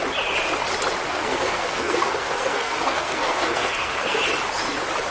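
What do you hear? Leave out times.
Shallow river flowing and rippling over its bed, a faint steady rushing that swells slightly.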